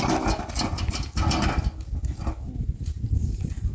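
Empty metal wheelbarrow rattling and knocking as it is pushed over stony ground, with crunching footsteps. The clatter is densest for the first second and a half and then fades.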